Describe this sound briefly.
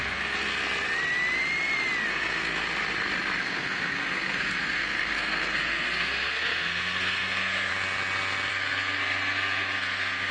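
Motor and propeller of a radio-controlled model aircraft, heard through the aircraft's onboard camera, running continuously over a steady hiss. Its pitch drops and climbs again several times as the throttle changes.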